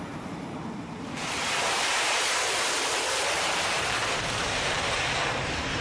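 F/A-18 jet engines at full power for a catapult launch: a loud, steady rushing noise that swells about one and a half seconds in and holds.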